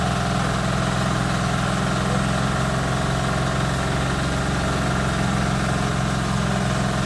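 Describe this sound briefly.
Small stationary engine and the paddy rice mill it drives, running together under load with a steady, unchanging drone as grain feeds from the hopper.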